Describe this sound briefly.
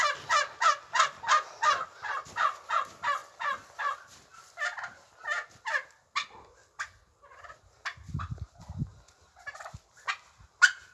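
Domestic fowl calling in quick rattling runs of short calls.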